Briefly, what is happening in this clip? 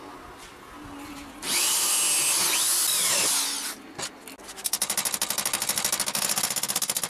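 Metalworking on a galvanized sheet-metal cross: a power grinder runs in several long stretches, its pitch wavering as it bears on the metal.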